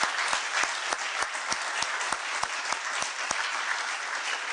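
Audience applauding, with one clapper close to the microphone standing out in even claps about three a second until about three and a half seconds in; the applause thins toward the end.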